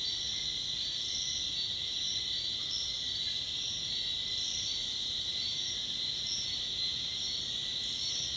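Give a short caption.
Tropical forest insect chorus at dusk: a steady high-pitched drone of cicadas and crickets.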